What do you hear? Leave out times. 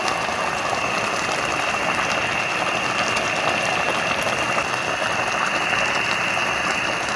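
Pot of black-eyed bean porridge simmering on the heat: a steady bubbling hiss with small scattered pops, over a faint steady high tone.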